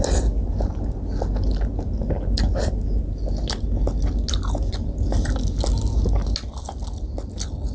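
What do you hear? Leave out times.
Close-miked chewing and sipping of noodle soup, with sharp clicks of a metal spoon and fork against the ceramic bowl now and then.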